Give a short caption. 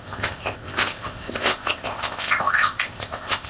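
A person chewing and biting crunchy kimchi and spoonfuls of sundae-guk, giving a steady stream of irregular crunches and mouth clicks.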